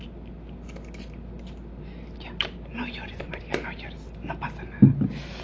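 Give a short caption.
Clicks and knocks of makeup bottles being handled and set down on a table.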